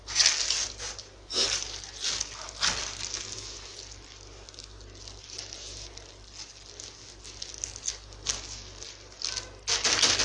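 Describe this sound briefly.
Water-filled plastic bags crinkling and rustling as they are handled and set down on a table, in several short bursts.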